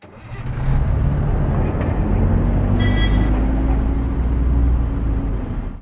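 A loud motor-vehicle engine running steadily, with a short higher-pitched tone about three seconds in. It starts suddenly just after the beginning and cuts off abruptly at the end.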